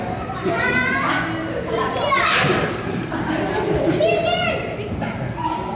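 Children's voices chattering and calling out in a large echoing hall, with one louder shout about two and a half seconds in.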